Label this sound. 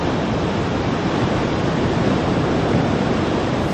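wind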